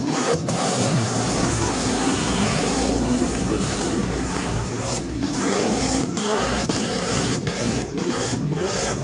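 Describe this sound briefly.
Supercharged Holden Torana's engine revving hard during a burnout.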